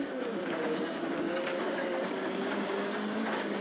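Proton Satria 1400S rally car's engine heard from inside the cabin, pulling at a fairly steady moderate pace with its note rising slightly, with a few light ticks over it.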